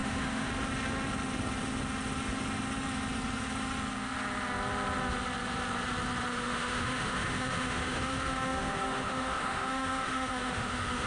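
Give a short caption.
Hubsan X4 H501S quadcopter's four brushless motors and propellers whining steadily in flight, heard close up from a camera mounted on the drone. Several tones drift up and down in pitch as it manoeuvres.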